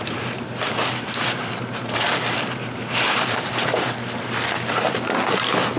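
Rustling and scraping of a cloth pouch and a fabric rucksack being handled as a small mesh camp grill is stowed, in several short irregular bursts.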